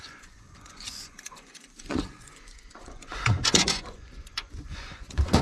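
Handling noise on a fishing boat: scattered knocks, clicks and rattles, with the loudest knocks near the end.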